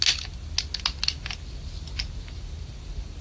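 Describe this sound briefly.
Small plastic parts of a toy shark figure clicking and tapping as it is handled and folded into its arm form.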